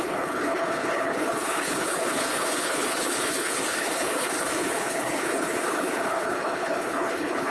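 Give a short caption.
Lagun vertical milling machine cutting a Harley-Davidson panhead's aluminium engine case: a steady scraping cutting noise with a spindle whine.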